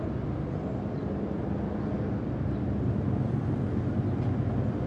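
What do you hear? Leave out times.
A motorcade of vans, a minibus and black SUVs driving past one after another, a continuous rumble of engines and tyres on the road.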